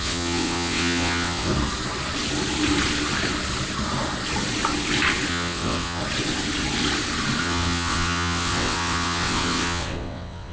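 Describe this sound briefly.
Sink tap running.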